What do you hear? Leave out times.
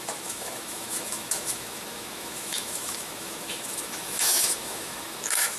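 Thin laser-cut wooden kit parts being handled on a wooden table: light clicks and taps.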